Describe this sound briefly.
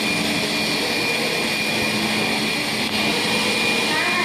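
Orient Longke UV 2513 flatbed printer running: a steady whir like a vacuum blower, with a constant high-pitched whine over it.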